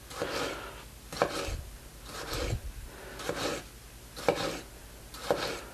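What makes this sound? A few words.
knife cutting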